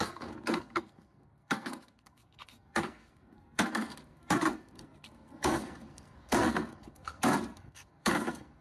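Hammer striking the hard plastic rear wheel of a Green Machine drift trike: about ten sharp blows roughly a second apart. The wheel is so tough that it does not dent.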